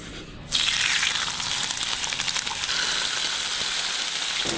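Bacon rashers sizzling in hot vegetable oil in frying pans, a steady hiss that starts suddenly under a second in. A steady hum joins near the end.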